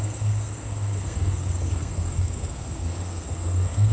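Outdoor ambience: a steady low rumble that swells and dips, with a thin, high, steady insect drone above it.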